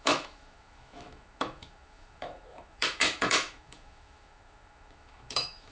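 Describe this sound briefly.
Small clicks, taps and knocks as a plastic handle is set on a plywood drill-stand carriage and its bolts are tightened with an Allen key.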